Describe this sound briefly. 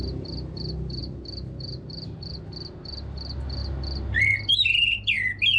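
Orange-headed thrush singing.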